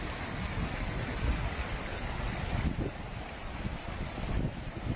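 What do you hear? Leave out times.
Shallow rocky stream and a small cascade rushing steadily, with splashes of barefoot wading through the water and irregular low rumbles.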